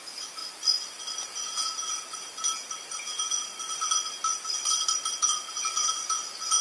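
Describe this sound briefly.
Small metal bells tinkling continuously and unevenly, several clear ringing tones that swell and fade without a steady beat.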